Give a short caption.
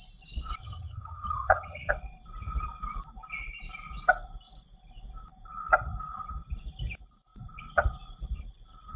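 Blue-bearded bee-eater giving its territorial call.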